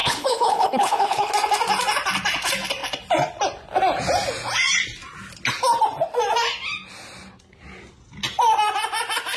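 A small child laughing hard in long fits of quick, high-pitched giggles, with a short lull about two-thirds of the way in.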